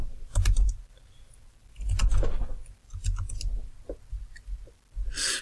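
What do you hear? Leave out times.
Typing on a computer keyboard: irregular key clicks in two long runs.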